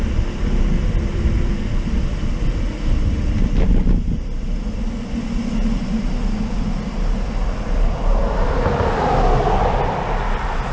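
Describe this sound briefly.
Steady wind rush and rumble on the microphone of a camera carried by a moving cyclist, with road noise underneath.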